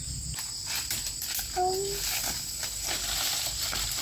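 Insects droning with a steady high-pitched tone, over scattered sharp clicks and snaps from movement through forest undergrowth. A short voice-like sound comes just after one and a half seconds in.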